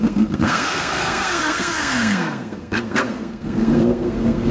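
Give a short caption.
Sport motorcycle engines accelerating hard through the gears: the pitch climbs in repeated sweeps and drops back at each gear change. Several abrupt cuts break up the sound early on.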